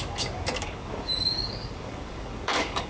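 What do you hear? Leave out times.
Hand work on a car engine bay.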